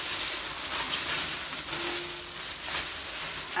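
Thin plastic tablecloth rustling and crinkling steadily as it is handled and spread out.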